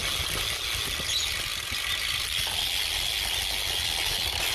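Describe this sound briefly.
Bicycle rear hub's freewheel ratchet buzzing steadily as the bike coasts, over wind and tyre noise on the road.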